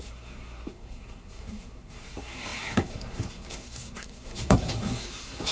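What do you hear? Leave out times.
Handling noises on a table as card supplies and a box are moved about: several knocks and rustles.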